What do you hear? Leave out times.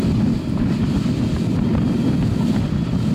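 Suzuki 50 hp outboard motor driving a small boat at speed.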